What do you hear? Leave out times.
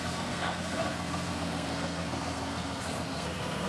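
Vintage bus engine running steadily.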